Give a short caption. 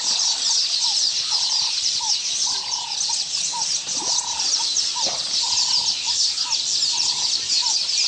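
Wild outdoor ambience: a dense, high chirping chorus of small creatures.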